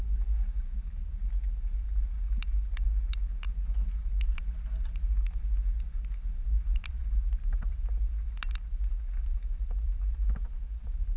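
A Jeep crawling slowly along a muddy off-road trail, picked up by a microphone mounted on the vehicle's outside: a steady low rumble from the vehicle with scattered sharp ticks.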